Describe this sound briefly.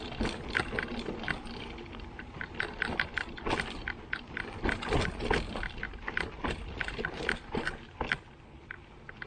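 Giant Trance X 29 mountain bike ridden over a dirt singletrack: tyres rumbling on the trail under a constant irregular rattle and clatter of clicks from the bike as it takes the bumps, louder in a few rougher stretches.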